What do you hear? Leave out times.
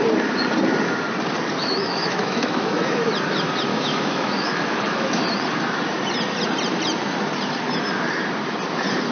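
Feral rock pigeons cooing in a low, continuous murmur that swells a few times, with small birds chirping now and then above it. There are light ticks of beaks pecking grain on the ledge.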